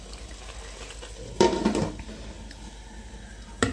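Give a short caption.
Kitchen clatter.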